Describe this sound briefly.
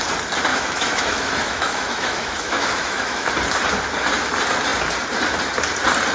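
Heavy hail pelting wet pavement: a dense, steady clatter of countless hailstones striking and bouncing on the asphalt, with splashing in the standing water.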